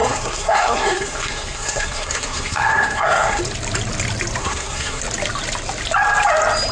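Dog barking in short barks, singly and in pairs a few seconds apart, over the steady trickle of a small pond fountain.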